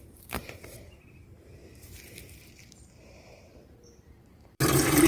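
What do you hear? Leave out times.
Kitchen tap running onto a bunch of parsley over a stainless steel sink, a steady rush of water splashing through the leaves.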